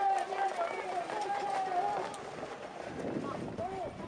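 Harness-racing trotters and their sulkies passing close on a dirt track, with hoofbeats and wheels on the dirt coming through in a quick patter over the second half. For the first two seconds or so a voice shouts over them in long, drawn-out calls.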